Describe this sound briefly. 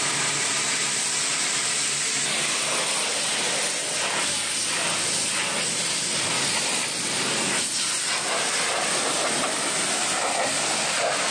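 High-pressure washer jet spraying water onto a car's panels and wheels: a steady, loud hiss with spattering that shifts as the jet moves over the bodywork.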